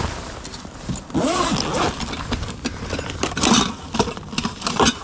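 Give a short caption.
Zipper on a fabric backpack pulled in several short, irregular strokes, with the pack's fabric rustling as it is handled.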